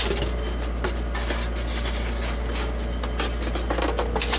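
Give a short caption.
Cardboard flaps and styrofoam packing being handled and rubbed while a speaker box is unpacked: scattered light scrapes and clicks.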